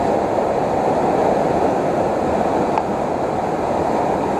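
Anchukuzhi waterfall and river in flood after heavy rain, a steady rush of muddy floodwater over the rocks. A single small click about three seconds in.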